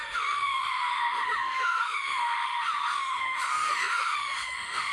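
A group of ring-tailed lemurs calling together from a tree: a dense, unbroken chorus of many overlapping high, gliding cries, agitated calling after a territorial fight with another lemur.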